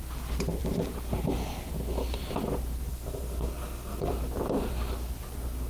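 Scattered clicks and knocks of a cable connector being handled and fitted into a port on the back of a metal display cabinet, the sharpest knock about four and a half seconds in, over a steady low hum.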